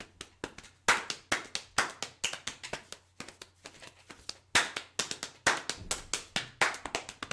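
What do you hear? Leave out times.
Hambone body percussion.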